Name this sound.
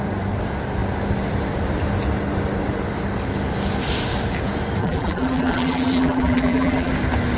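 lorry engine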